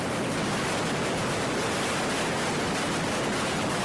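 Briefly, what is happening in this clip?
Mascletà firecrackers exploding in a dense, continuous roll of bangs.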